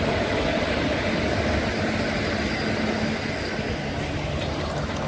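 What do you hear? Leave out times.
A passenger train of LHB coaches hauled by a WAP-4 electric locomotive passing close by: the wheels make a steady rumble on the track.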